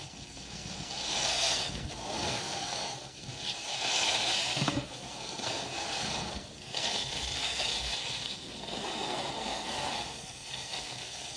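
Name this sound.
skis on snow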